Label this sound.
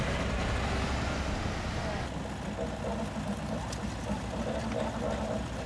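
vehicle engine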